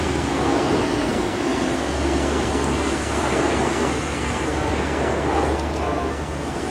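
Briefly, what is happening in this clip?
Wind rushing over the microphone, a steady noise that swells and eases in gusts.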